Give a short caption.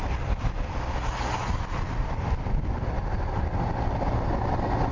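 Steady wind rumbling on the microphone outdoors, a low, even noise with no speech.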